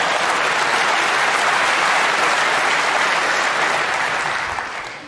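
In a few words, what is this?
applause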